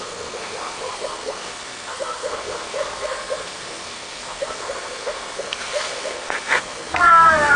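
An animal calling: a long series of short, low, arched notes repeated several times a second. Near the end come a couple of knocks.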